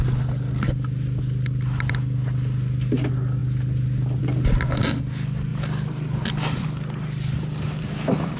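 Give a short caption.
A steady low motor hum, with scattered scraping and knocking sounds over it.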